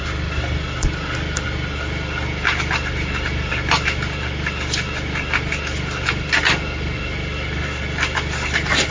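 Pet gerbils' claws scrabbling and tapping on a hard windowsill: faint, irregular small clicks and scratches over a low steady hum.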